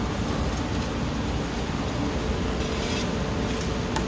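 Steady machine running noise with a faint hum that steps up in pitch about two seconds in, along with light rubbing and a few faint clicks.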